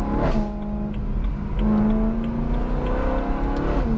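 Modified BMW M3 E92's V8 engine heard from inside the cabin while driving. About half a second in there is a quick rev jump that falls straight back. The note then climbs under acceleration and drops suddenly at a gear change about four seconds in.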